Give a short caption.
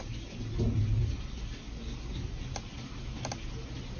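A computer mouse button being pressed over and over by an automatic clicker's metal arm.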